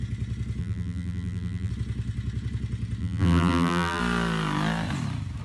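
An engine idling with a steady rapid pulse, revved once about three and a half seconds in, its pitch rising and falling back over about a second and a half.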